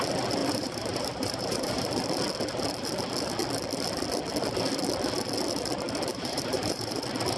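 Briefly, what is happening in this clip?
Road bike riding at speed on smooth tarmac, its drivetrain and tyres heard as a steady mechanical noise through a handlebar-mounted camera.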